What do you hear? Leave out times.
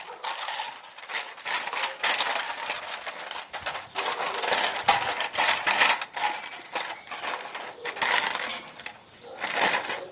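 Plastic bottles hung on cords being bitten and batted by Dobermann puppies, crinkling and rattling in a dense, irregular run of clicks and crackles, with loose pieces rattling inside a bottle.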